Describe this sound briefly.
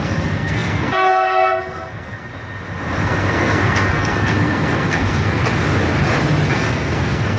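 MÁV class 478 diesel locomotive hauling a freight train past the platform, with its engine running as it approaches.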